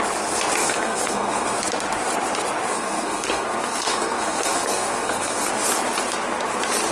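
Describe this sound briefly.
A sheet of paper being folded back and forth into an accordion fan, with crisp irregular crinkles and rustles over a steady low hiss.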